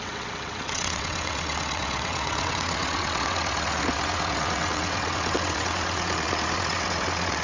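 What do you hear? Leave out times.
The diesel engine of an old Volvo wheel loader running as the machine drives along a snowy road and turns.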